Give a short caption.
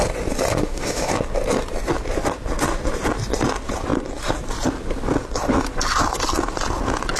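A person biting and chewing a block of frozen flavoured ice, with dense, irregular crunching and crackling that goes on without a break.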